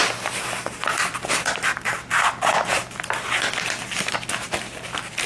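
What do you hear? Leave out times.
Crisp paper US dollar bills being handled and flipped: irregular rustling and crinkling with sharp paper snaps.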